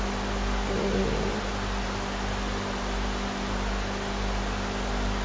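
Steady electrical hum with a faint hiss underneath.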